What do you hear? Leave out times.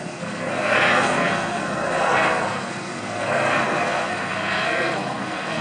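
Antonov An-2's nine-cylinder radial engine and propeller as the biplane flies in low and lands, its sound swelling and falling with several loud peaks.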